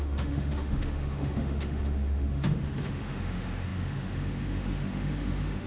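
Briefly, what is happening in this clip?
Gondola lift station machinery running with a steady low hum and rumble.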